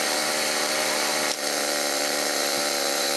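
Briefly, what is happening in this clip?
Woodland Mills HM122 portable band sawmill cutting a yellow pine log.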